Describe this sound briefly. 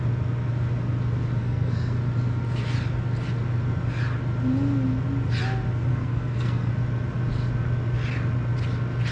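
Small sharp clicks and taps, scattered irregularly, as the plastic frame and parts of an FPV quadcopter are handled and fiddled with, over a steady low room hum.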